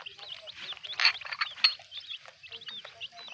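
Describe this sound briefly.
A flock of young chicks peeping continuously, a dense chorus of short, high chirps.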